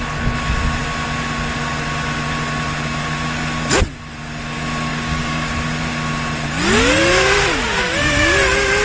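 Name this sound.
quadcopter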